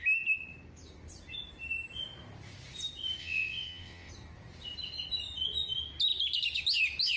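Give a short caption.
Orange-headed thrush singing: loud whistled phrases that sweep up and down, separated by short pauses.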